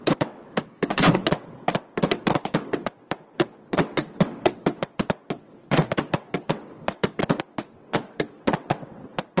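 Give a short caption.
A fireworks display fired at close range from racks of mortar tubes on a barge.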